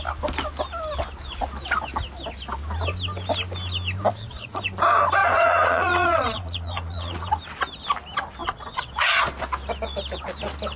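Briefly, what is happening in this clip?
Domestic chickens clucking and calling as they feed, with many short, thin, high calls throughout.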